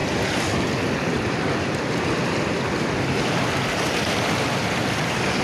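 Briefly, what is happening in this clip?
Muddy floodwater from heavy rain rushing over rocks in a swollen stream: a steady, even rush of water.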